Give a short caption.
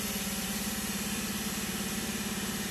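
Mori Seiki MT-1500SZ CNC turn-mill center running over a steady machine hum.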